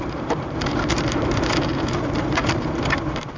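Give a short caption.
Road noise inside a moving car, picked up by a dashcam, with rain starting to strike the windshield and roof as many small ticks.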